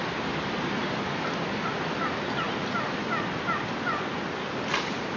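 Wild turkey calling: a series of about ten short notes, each dropping in pitch, over about two and a half seconds, against a steady rushing background. A single short sharp click follows about four and a half seconds in.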